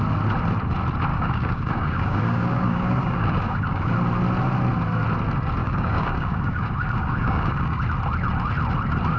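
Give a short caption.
A Can-Am Maverick X3's turbocharged three-cylinder engine being driven hard, its pitch rising and falling as the throttle is worked, with a high whine over the engine note.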